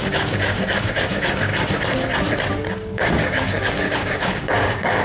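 Chef's knife rapidly chopping herring fillet on a wooden cutting board, mincing it fine by hand: quick, even strokes of the blade against the wood. The chopping breaks off briefly about three seconds in with a low knock, then carries on.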